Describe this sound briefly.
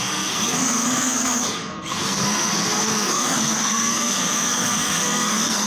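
Small toy quadcopter's propeller motors spinning with a steady high whine.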